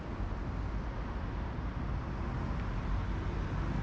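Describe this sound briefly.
Urban road traffic, cars driving past steadily, mixed with a low wind rumble on the microphone of a moving scooter.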